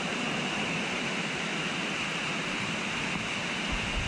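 Water falling in a cave shaft: a steady, even rush with no breaks.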